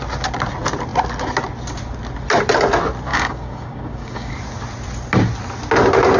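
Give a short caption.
Clear plastic packaging and a trading card being handled.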